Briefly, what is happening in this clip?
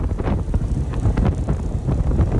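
Heavy wind buffeting on a phone microphone aboard a motorboat running at speed, an uneven rumbling rush with no steady tone.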